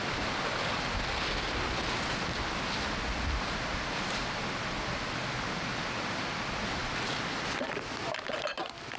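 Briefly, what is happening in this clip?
A steady rushing noise.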